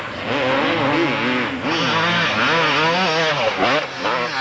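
Two-stroke 125–250cc motocross bike engines racing, the revs rising and falling quickly and repeatedly as the throttle is worked.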